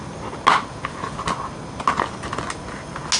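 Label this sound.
DVD case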